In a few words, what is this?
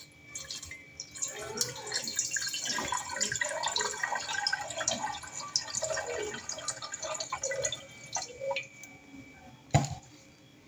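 pouring water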